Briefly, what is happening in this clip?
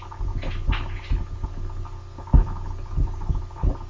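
Computer mouse clicks at irregular intervals over a steady low electrical hum.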